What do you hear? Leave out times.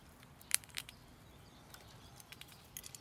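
Gray squirrel eating dried corn kernels: irregular sharp clicks and crunches, sometimes in quick runs of several, over a steady low background hum.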